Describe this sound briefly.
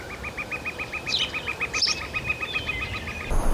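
Layered nature ambience of insects buzzing and trilling.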